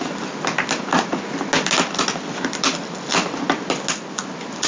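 Fingers picking and scratching at the edge and taped flap of a cardboard graphics-card box, making irregular sharp clicks and scrapes, with two louder snaps close together near the end.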